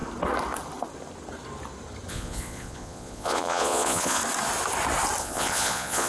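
A few sharp clicks, then from about halfway through a loud scraping rustle of clothing rubbing against a body-worn police camera.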